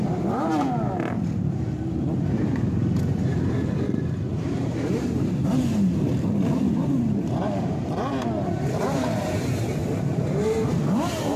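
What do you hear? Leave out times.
Several sport motorcycle engines revved over and over, their quick throttle blips rising and falling in pitch and overlapping one another above a steady idle rumble.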